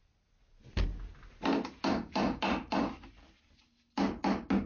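Claw hammer driving the nails of a plastic electrical junction box into a wooden board. There is a single blow about a second in, then a quick run of strikes, a short pause, and another quick run near the end.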